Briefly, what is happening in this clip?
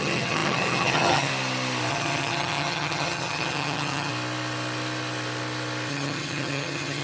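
Manual portable band sawmill's engine running steadily while the band blade saws boards from a hemlock cant.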